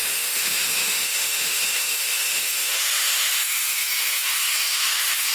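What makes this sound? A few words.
grinder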